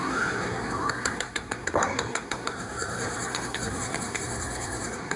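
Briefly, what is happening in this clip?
A hand rubbing a small dog's belly on a cushion.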